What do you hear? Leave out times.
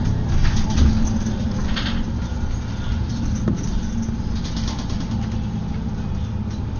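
Mercedes-Benz Citaro city bus heard from inside the passenger cabin while under way.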